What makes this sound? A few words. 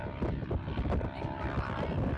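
off-road vehicle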